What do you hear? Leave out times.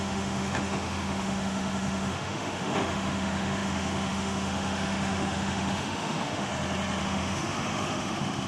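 Tractor loader-backhoe's diesel engine idling.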